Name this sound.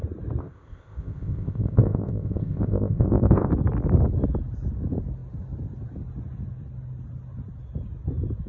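wind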